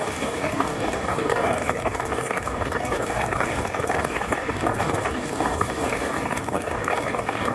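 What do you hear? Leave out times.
Shopping cart rattling steadily as it is pushed along the road, a loud, unbroken clatter of its wheels and frame.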